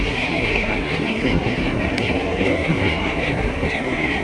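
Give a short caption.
Wind buffeting the microphone.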